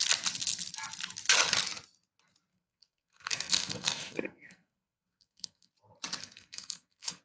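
Foil trading-card pack wrapper and glossy chrome cards handled in gloved hands: crinkling and clicking in three spells of a second or two each, with short quiet gaps between.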